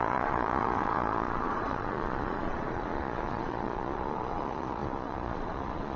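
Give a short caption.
City street traffic ambience.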